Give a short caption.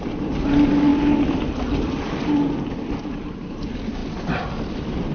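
Mountain bike riding down a damp dirt singletrack: tyre rumble on dirt, rattles and knocks as it goes over bumps, and wind on the microphone. Several short, steady buzzes come and go through the ride.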